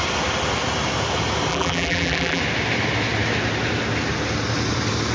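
Combine harvester working the wheat: its engine running steadily under a broad rush of machinery noise, a little louder from about one and a half seconds in.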